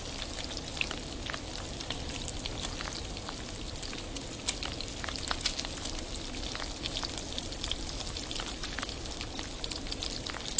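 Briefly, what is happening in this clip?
Bacon sizzling in a frying pan: a steady hiss with many small sharp pops and crackles scattered through it.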